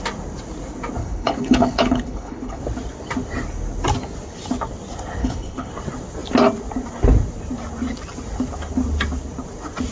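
Scattered light clicks and taps from handling, with a sharper knock about six and a half seconds in and a faint low rumble now and then.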